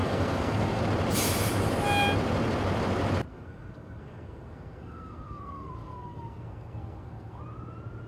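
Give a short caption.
Fire engine running at idle, a loud steady rumble with hiss.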